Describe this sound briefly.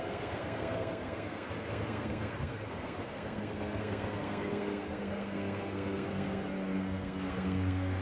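Heavy tropical rain pouring steadily onto a tiled rooftop terrace, a dense, even hiss that slowly grows louder.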